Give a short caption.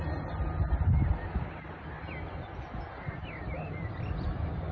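Birds chirping in short, scattered calls over a steady low background rumble.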